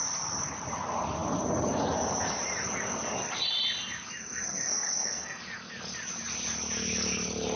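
Steady high-pitched drone of an insect chorus, with a brief high chirp about three and a half seconds in.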